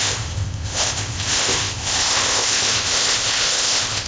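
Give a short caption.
Plastic bag rustling in irregular bursts as two cats paw at it and tug it about over a cardboard box, with a steady low hum underneath.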